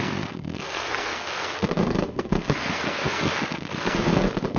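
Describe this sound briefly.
Fireworks display: a dense, continuous barrage of aerial effects launching and bursting, bangs and crackle overlapping with hardly a gap.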